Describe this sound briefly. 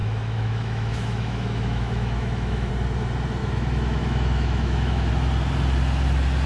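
Diesel engine of an International Eagle semi-truck hauling a loaded flatbed trailer: a steady deep drone that grows louder as the truck approaches.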